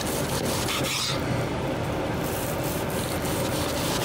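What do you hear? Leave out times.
Long Granton-edge slicing knife sawing through a braised veal eye round.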